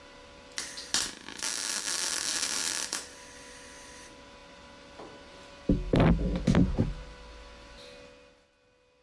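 MIG welder tacking 1/8-inch filler rod onto the edge of a sheet-metal truck fender: two short pops as the arc strikes, then a steady crackling sizzle for about a second and a half. A few loud knocks follow about two seconds later.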